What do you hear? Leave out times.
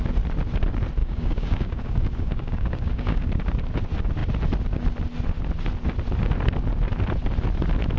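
Twin outboard motors running the boat at speed, a steady engine drone over the rush of wake water.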